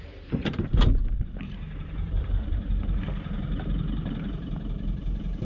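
A vehicle engine running steadily, with two sharp knocks about half a second in and another loud knock near the end.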